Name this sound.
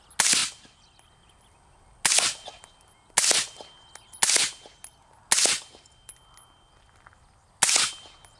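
rifle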